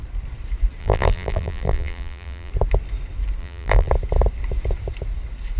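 Mountain bike riding over a bumpy dirt trail, heard from a helmet-mounted camera: a steady low rumble with sharp clanks and rattles of the bike as it hits bumps, the loudest about one and three and a half seconds in.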